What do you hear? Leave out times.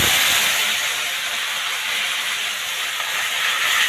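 Ground garlic and onion paste hitting hot oil in a kadhai.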